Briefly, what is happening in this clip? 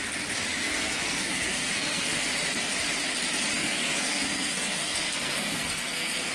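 Model electric multiple-unit train running past on the layout track.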